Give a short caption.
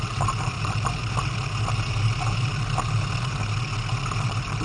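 Boat under way on the water with a steady low hum.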